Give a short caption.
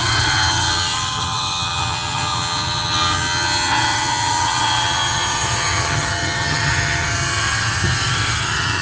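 Horseshoe-magnet electric motor of a 1950s Japanese battery-powered toy boat running, a steady buzzing whir.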